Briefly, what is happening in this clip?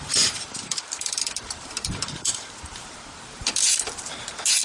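Ratchet spanner clicking as the brake caliper's slider-pin bolts are undone. A few scattered clicks come first.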